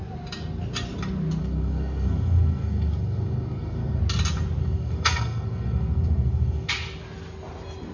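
Open-end spanner on a motorcycle's exhaust mounting bolts as they are loosened by hand: a few sharp metallic clinks of the tool against the bolts and bracket, over a steady low rumble.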